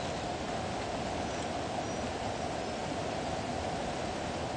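Swollen, fast-flowing river water rushing steadily.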